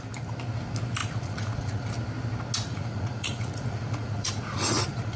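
Mouth-open chewing of turkey tails and kale greens: wet lip smacks and clicks, about one a second, with a longer, breathier smack about five seconds in. A low steady hum runs underneath.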